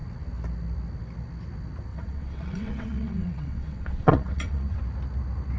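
A man's low closed-mouth "mmm" while chewing a mouthful, rising then falling in pitch, about two and a half seconds in. A sharp click follows about a second later, over a low steady rumble.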